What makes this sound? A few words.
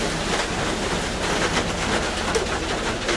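hail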